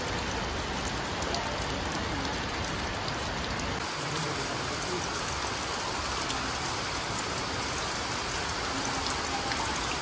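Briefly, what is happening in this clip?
Steady hiss of rain.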